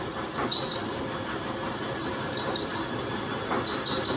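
Steady drone of a drainage pump motor running, with clusters of short, high bird chirps repeating over it.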